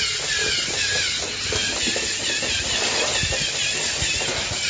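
Lego EV3 Theo Jansen–style walking robot running: its motors and plastic leg linkages whir with a steady hiss, and its plastic feet tap on the wooden floor in a quick, irregular patter.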